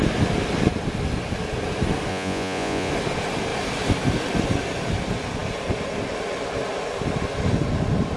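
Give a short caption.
Passenger train coaches rolling past on the rails, a steady rolling noise that fades as the last coach draws away.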